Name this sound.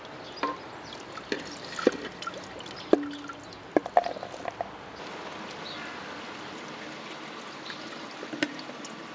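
cooking pot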